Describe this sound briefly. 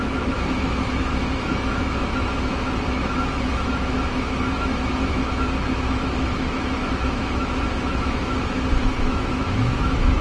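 Cabin noise in a Waymo Jaguar I-PACE electric car: a steady hum with a few level tones while it waits.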